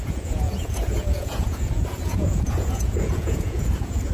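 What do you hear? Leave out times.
Rumbling wind noise on the microphone.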